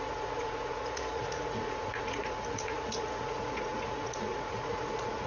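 Meatballs frying in shallow oil: a steady sizzle with a few sharp pops. A metal spoon scoops and squishes wet ground-meat mixture in a bowl.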